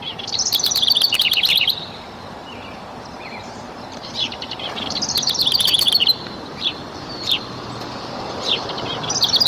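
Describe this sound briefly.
A songbird singing.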